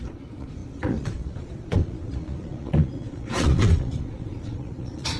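Irregular knocks and thumps from an RV's entry door and someone stepping inside, about one a second, with the loudest thump about three and a half seconds in.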